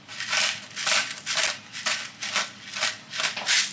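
Black pepper being ground from a hand-twisted pepper mill full of whole peppercorns: a run of short scratchy grinding strokes, about two a second, as the mill is twisted back and forth.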